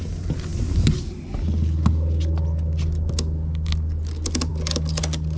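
Ratchet strap buckle being cranked tight, a run of quick sharp clicks from about one and a half seconds in, over a steady low hum.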